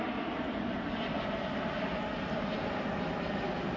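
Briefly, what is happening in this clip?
Jet airliner on approach passing low overhead.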